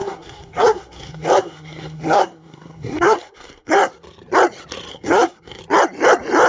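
Large dog barking loudly and repeatedly, about a dozen barks at roughly one every two-thirds of a second.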